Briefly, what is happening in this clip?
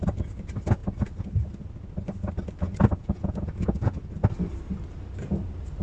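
Rubber scooter grip being twisted and pushed onto a handlebar wet with hairspray, giving faint, irregular short clicks and rubbing sounds.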